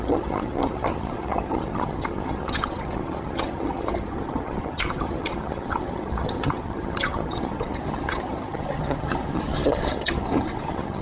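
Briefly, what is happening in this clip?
A person chewing a mouthful of food close to the microphone, with a steady stream of small, irregular wet clicks and smacks from the mouth.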